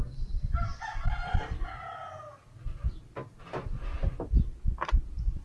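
A rooster crowing once, about half a second in: one drawn-out call that falls away at the end. Dull knocks of tools and parts being handled on a workbench run under it, with a few sharp clicks in the second half.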